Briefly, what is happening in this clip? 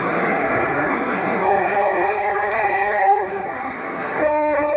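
Diesel locomotive approaching and running past.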